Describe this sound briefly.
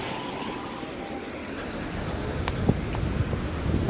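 Road traffic: cars passing along the road, their tyre and engine noise swelling and fading several times over a steady background hum.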